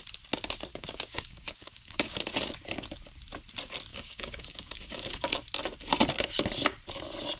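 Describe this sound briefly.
Cardboard box and paper packaging handled with rubber-gloved hands: irregular rustling, crinkling and sharp clicks and scrapes as the box is opened and its cardboard insert and contents are pulled out.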